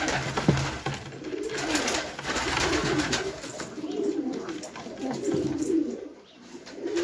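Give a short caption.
A flock of domestic pigeons cooing continuously, many low, wavering coos overlapping one another.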